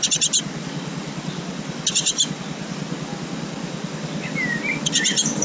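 Great tits calling in a nest box: three short bursts of four or five rapid, high chattering notes, a second and a half to three seconds apart, with a few thin sliding calls between them.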